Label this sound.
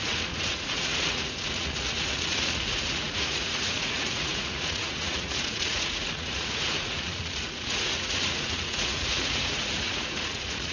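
rain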